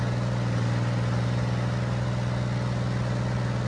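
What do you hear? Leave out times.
Engine of an armoured vehicle running under way, heard from on top of the hull.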